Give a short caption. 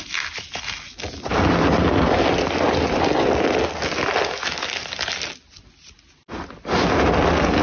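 A dry, crumbly material being crushed and crumbled: dense, crackly crunching. It comes in several short clips that start and stop abruptly.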